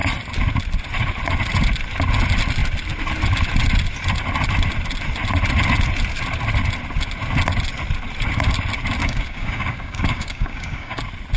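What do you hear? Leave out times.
Mountain bike running fast down a dirt forest trail.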